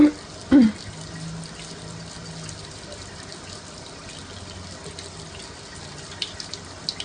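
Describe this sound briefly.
Faucet running a thin steady stream into a sink, with small ticks and drips now and then as a green-cheeked conure dips under the water.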